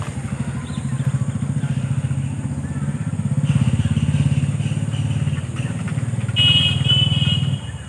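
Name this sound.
motorcycle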